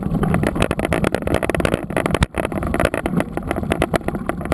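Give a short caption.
Mountain bike rolling over a rough dirt and stony track, heard from a bike-mounted camera: steady wind rush and tyre rumble with constant small knocks and rattles from the bike and mount.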